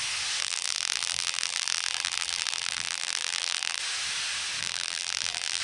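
Pennsylvania Railroad 0-6-0 steam locomotive #643 venting steam in a loud, steady hiss.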